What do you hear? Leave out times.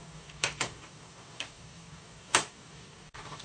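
Irregular light taps and clicks.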